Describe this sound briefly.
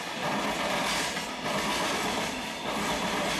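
Container freight train passing close by: steady rolling noise of the wagons, with the wheels clacking over rail joints in a regular rhythm.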